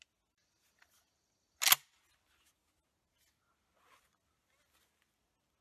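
Mossberg 935 12-gauge semi-automatic shotgun firing a single buckshot shell about one and a half seconds in: one sharp, loud blast. A few faint clicks follow.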